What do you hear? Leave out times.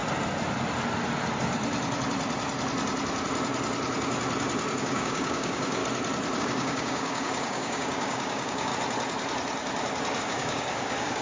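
ShengMing multi-head commercial embroidery machine stitching: a steady, fast mechanical rattle of the needle bars running on all heads at once.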